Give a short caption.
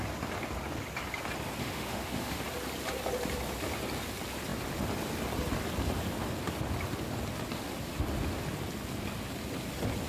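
A truckload of hard iron ore pouring off a tipped dump body into a gyratory crusher's feed hopper: a dense, continuous rush of rock and earth sliding.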